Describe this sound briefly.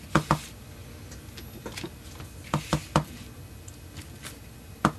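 Irregular light taps and clicks of papers and craft tools being handled and set down on a tabletop, about a dozen in all, several coming in quick pairs or triplets.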